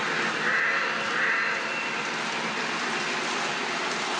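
Lionel O-gauge model train rolling along three-rail track: a New York Central steam locomotive and its passenger cars pass close by with a steady rumble of wheels, and two brief louder hisses come about a second in.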